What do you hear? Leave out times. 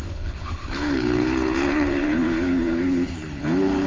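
KTM 450 four-stroke single-cylinder motocross bike engine being ridden hard: it revs up and backs off again and again, its pitch climbing and dropping through the gears.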